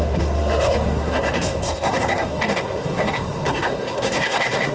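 Pen sketching on paper: quick, repeated strokes scratching across the sheet, one after another in an uneven rhythm.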